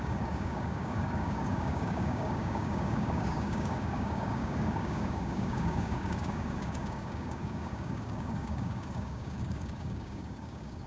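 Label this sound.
car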